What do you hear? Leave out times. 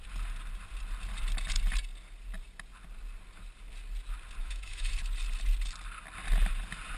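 Mountain bike descending a dusty dirt trail: wind buffets the helmet-mounted microphone with a heavy, gusting rumble, tyres hiss and crunch over loose dirt and gravel, and the bike knocks and rattles over bumps a few times.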